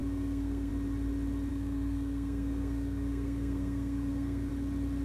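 A steady, unchanging hum at a single low-middle pitch, with a faint low rumble beneath it.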